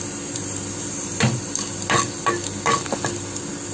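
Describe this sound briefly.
Spatula stirring mustard seeds and cumin frying in hot oil in a kadai: irregular sharp clicks and taps of the spatula against the pan over a faint steady sizzle.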